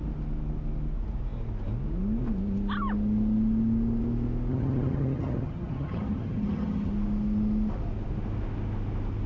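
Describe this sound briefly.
Nissan Skyline R32 GT-R's RB26DETT twin-turbo straight-six heard from inside the cabin while driving.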